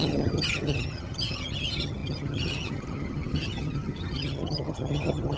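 Wind and water rushing steadily around a small boat, with scattered high chirping calls of birds over the water.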